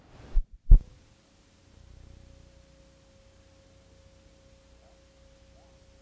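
A sudden loud pop, then a low thump about half a second in, followed by a faint steady hum tone. This is signal noise at an edit in the recording, not a sound from the scene.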